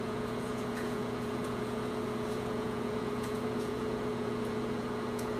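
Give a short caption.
GE countertop microwave oven running mid-cycle: a steady hum with fan noise underneath.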